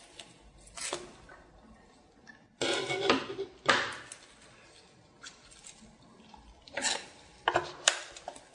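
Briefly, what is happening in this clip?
Kitchen scissors cutting through a sauce-glazed cooked octopus.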